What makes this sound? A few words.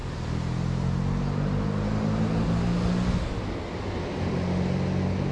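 engine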